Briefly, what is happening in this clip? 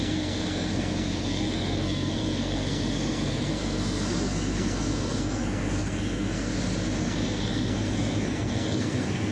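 Boeing 777-300ER's GE90 jet engines running at ground idle, a steady rush with low humming tones.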